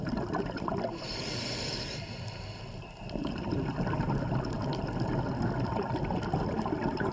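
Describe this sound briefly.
Scuba regulator breathing underwater.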